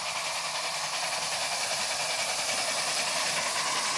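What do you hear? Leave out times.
Sound-equipped HO-scale model freight train of hopper wagons running past, with wheels clicking over the rail joints.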